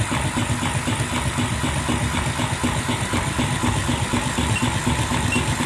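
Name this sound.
toy motor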